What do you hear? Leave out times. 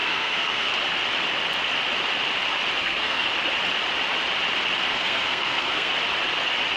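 Steady rush of river water flowing past the riverbank, even and unbroken.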